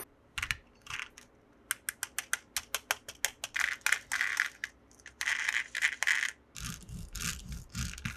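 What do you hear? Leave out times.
Toy packaging being opened and handled: fast runs of small plastic clicks and crackles.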